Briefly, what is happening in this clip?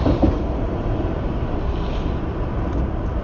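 A Hankai Line tram passing close by, its wheels rumbling on the rails.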